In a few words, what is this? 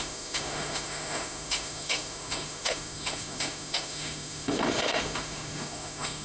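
tool strikes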